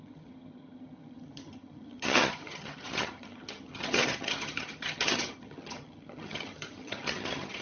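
A kitten scratching and rustling about in a fleece pet bed set on a plastic carrier, in irregular clicky bursts starting about two seconds in. It is hunting in the bed for a piece of dry food it thinks has dropped there.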